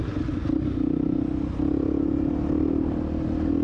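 Honda XR250 Tornado's single-cylinder four-stroke engine running under way through an aftermarket Protork 2 exhaust. The exhaust note is steady and breaks off briefly about one and a half seconds in before picking up again.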